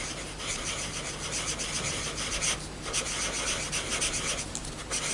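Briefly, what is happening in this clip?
Alcohol marker tip rubbing over cardstock as a flower is coloured in small circular strokes: a faint scratchy hiss that stops and starts with the strokes, with a couple of brief taps.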